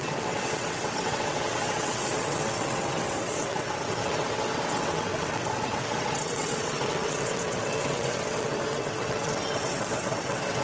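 Tuk tuk engine running steadily, heard from inside the open passenger cab, with a couple of steady engine tones over general street-traffic noise.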